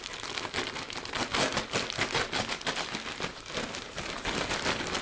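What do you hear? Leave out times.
Christmas wrapping paper crinkling and crackling as it is pulled off a present by hand.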